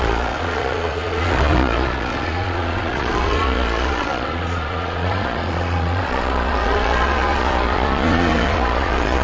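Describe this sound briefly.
Lifted Toyota pickup's engine working at low speed as the truck crawls over boulders, the revs rising and falling several times.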